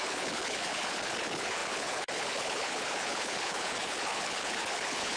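A long string of firecrackers going off in a rapid, unbroken crackle of bangs, very loud, with a momentary break about two seconds in.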